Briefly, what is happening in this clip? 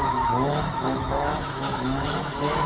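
Drift car spinning donuts: its engine is held high in the revs, pitch wavering quickly up and down with the throttle, while the rear tyres squeal and skid continuously.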